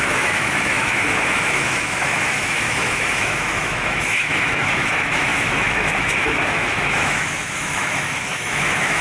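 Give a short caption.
Steady whirring hiss of an automatic rigid-box sleeving machine running, its conveyor belts and mechanisms going, with a few faint clicks.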